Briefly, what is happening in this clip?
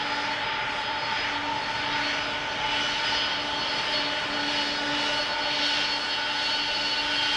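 Twin jet engines of a Boeing 767 turning at low power as the airliner taxis, a steady engine hum with several held tones over a rushing noise.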